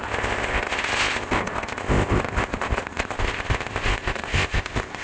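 Aerial fireworks bursting in quick succession: a dense, continuous crackle with deep booms underneath.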